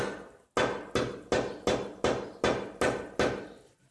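Stone pestle striking a tablet inside a stone mortar about ten times, at roughly two to three blows a second, each with a short ring. The blows are meant to crack the green coating off a vitamin tablet. Two blows come first, then a short pause, then a steady run of eight that stops near the end.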